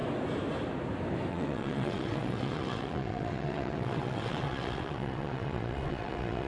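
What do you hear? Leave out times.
SEPTA Market-Frankford Line subway trains running through an underground station with continuous loud train noise. One train moves off past the platform and another comes in along the same track.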